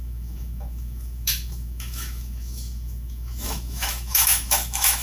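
Sharp clicks and rattles of parts being handled on a chainsaw's recoil starter side: one click early, then a quick cluster of clicks past the middle, over a steady low hum.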